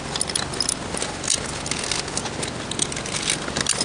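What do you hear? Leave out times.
Sparse light clicks and taps of small metal standoffs, screws and a screwdriver being handled and screwed onto a fibreglass quadcopter frame plate.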